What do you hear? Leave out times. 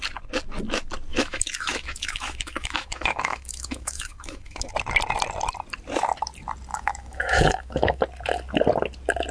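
Close-miked eating sounds: chewing with crunches and many irregular wet mouth clicks.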